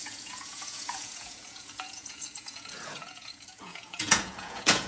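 Hot oil poured from a small steel pot onto cooked lentils and squash in a steel saucepan, sizzling as it hits the food. Two sharp metal knocks of the cookware come near the end.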